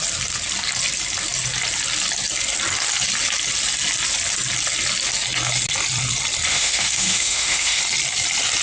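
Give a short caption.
Egg-and-flour-battered chicken pieces deep-frying in hot oil.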